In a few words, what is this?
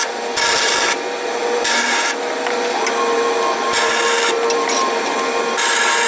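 welder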